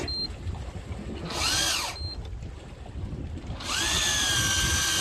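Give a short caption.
Electric fishing reel motor winding line up from a deep drop in about seven separate bursts. Each burst is a whine that rises as the motor spins up and falls as it stops.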